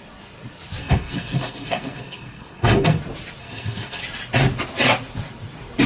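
Latches of a hard plastic carrying case being snapped open and the case handled: a series of sharp plastic clicks and knocks, the loudest a little past halfway through.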